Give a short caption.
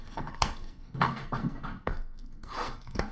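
Wrapping being torn and crinkled as a trading-card box is opened.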